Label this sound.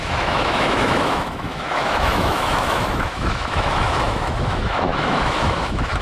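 wind noise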